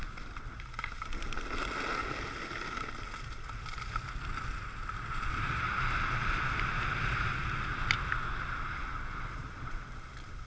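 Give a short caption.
Wind buffeting the microphone of a moving action camera.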